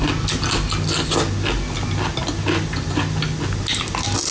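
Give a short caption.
Close-miked eating of large shrimp in soy marinade: scattered crunches of shell, wet chewing and handling clicks.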